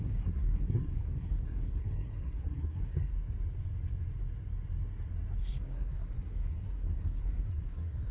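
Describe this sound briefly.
Steady low rumble of a car moving along a road, heard from inside the vehicle.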